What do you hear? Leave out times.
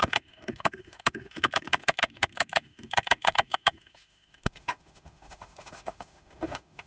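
Pneumatic pin nailer driving pins through MDF letters into a leather-covered board: a rapid run of sharp clicks.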